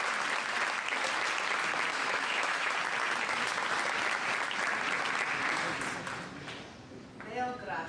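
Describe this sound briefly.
An audience applauding steadily.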